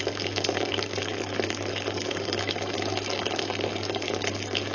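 A thin stream of water pouring steadily into a steel pot of chopped apples, splashing on the water already in the pot, with a steady low hum underneath.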